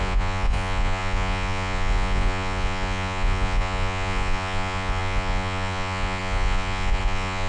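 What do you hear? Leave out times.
Car driving on a city street: steady road and engine noise with a strong low rumble and an even hiss of tyres on the road.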